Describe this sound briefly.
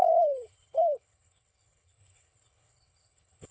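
Spotted dove cooing.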